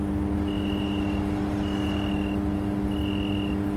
Maribor, Slovenia - The Duet of a Cricket and Electric transformer station
A very loud cricket and an electric transformer station for Lidl jamming in the night...